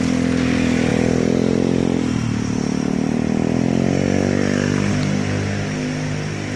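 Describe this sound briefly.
Heavy diesel trucks working round a sharp bend, engines labouring with the pitch rising and falling as they change gear.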